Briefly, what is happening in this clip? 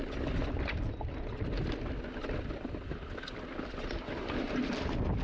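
Mountain bike riding down a rocky dirt trail: tyres rolling and crunching over stones and dirt, the bike rattling, with sharp knocks as it hits rocks and a low rumble of wind on the microphone.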